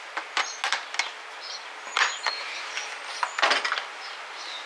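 Light clicks and knocks from a plastic jug of deionized water being handled at a wooden workbench. There are a few sharp ticks in the first second or so, a louder knock about two seconds in, and a quick cluster of clicks a little before four seconds.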